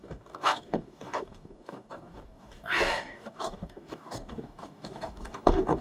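Plastic inner frame of a Dometic Mini Heki roof window being pressed into its mounting hooks. There are several light clicks and knocks, and about halfway through a short scraping rustle.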